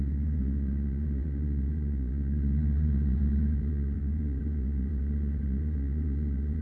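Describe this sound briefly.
Ursus C-355 tractor's diesel engine running steadily while pulling a two-furrow mouldboard plough through heavy soil.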